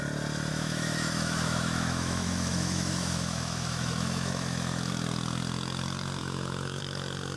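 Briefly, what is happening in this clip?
ATV engine running hard under throttle, its pitch rising and falling as the rider revs through mud.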